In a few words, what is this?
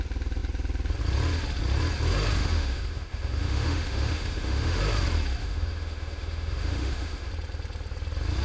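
motorcycle engine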